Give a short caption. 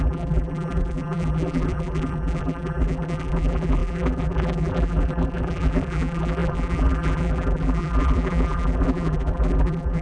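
Steady wind noise and road rumble from a car driving at highway speed, heavy in the low end. A faint steady whine runs through it.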